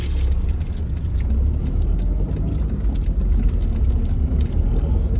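Car driving, heard from inside the cabin: a steady low rumble of engine and tyre noise, with scattered faint clicks.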